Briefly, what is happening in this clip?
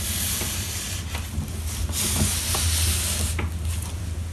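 Hands rubbing and smoothing cross-stitch fabric stretched on a scroll frame.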